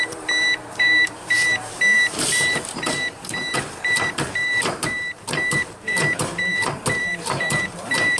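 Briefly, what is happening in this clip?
A car's dashboard warning chime beeps rapidly and evenly throughout.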